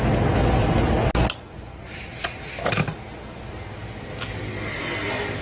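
Steady low noise that cuts off suddenly about a second in, then hands handling a brush cutter's engine parts: a couple of short clicks and knocks and some rubbing as the housing is worked loose to reach the ignition coil.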